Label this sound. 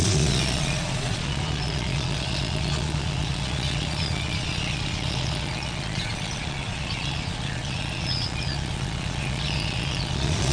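car exhaust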